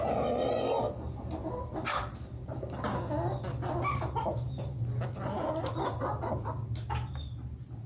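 Roosters clucking and calling while they peck at feed, with a louder call in the first second and sharp taps scattered through. A steady low hum runs underneath.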